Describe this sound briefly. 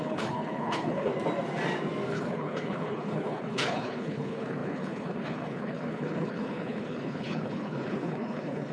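Running sound inside a JR Kyushu 303 series electric train's motor car.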